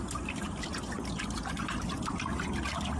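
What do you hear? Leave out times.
Pool water sloshing and dripping, with many small, quick splashes as a Chihuahua held in a plastic paddling pool paddles its legs.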